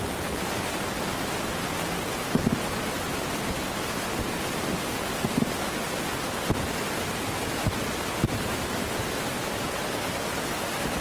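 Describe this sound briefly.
Distant aerial firework shells bursting, heard as scattered short, dull thumps, about a dozen over the stretch, under a steady rushing noise.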